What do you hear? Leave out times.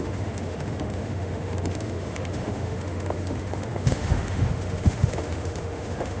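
Snowstorm outdoor ambience.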